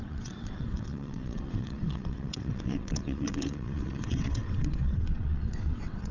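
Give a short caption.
Climbing hardware on a harness, carabiners and quickdraws, clinking and jangling as a climber moves up the rock. There are scattered sharp clicks.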